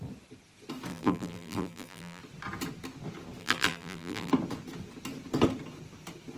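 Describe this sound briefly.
Small plastic Calico Critters dollhouse pieces clicking and knocking against each other and the tabletop as a plastic window part is pushed and fiddled at without fitting.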